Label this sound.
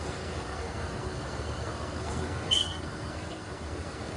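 machinery hum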